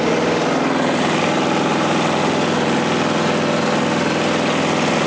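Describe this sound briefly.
Diesel tractor engine running steadily as the tractor is driven.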